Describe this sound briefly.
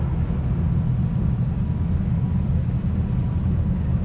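Steady low rumble of a motor yacht's engines as it cruises slowly past close by.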